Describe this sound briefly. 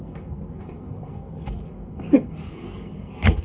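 A person chewing a mouthful of pepino melon flesh: quiet wet mouth sounds, with a few short louder clicks and knocks scattered through.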